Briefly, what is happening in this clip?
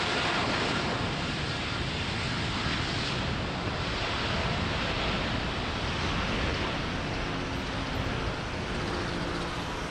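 Boeing 787-8's GEnx turbofan engines spooling up to takeoff thrust.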